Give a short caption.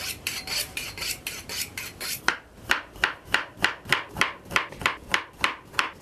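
A kitchen knife is drawn a few times along a sharpening steel with scraping strokes.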